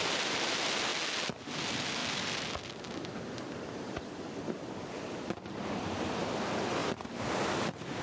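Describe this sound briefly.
Aerial fireworks shells bursting in quick succession: many sharp bangs at uneven intervals over a continuous rushing noise.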